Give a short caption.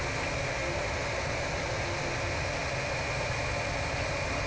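EmBlaser diode-laser engraver running while it rasters an engraving: a steady whirring hiss from the machine, with faint short humming tones coming and going as the laser head moves back and forth.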